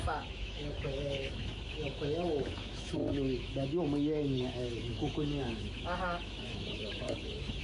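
A large flock of four-week-old layer chicks calling in a poultry house: a steady high chorus with many short individual calls rising above it.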